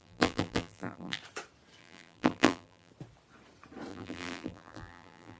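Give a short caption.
Quick, sharp taps of an ink pad being dabbed onto a stamp to re-ink it darker.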